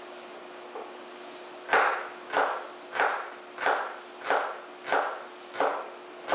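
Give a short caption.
Kitchen knife chopping shallots on a wooden cutting board.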